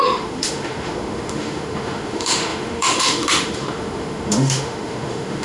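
Snow crab leg shell being cracked and snapped open by hand: a few sharp cracks about two and a half to three and a half seconds in and another near the end, after a short mouth sound at the very start.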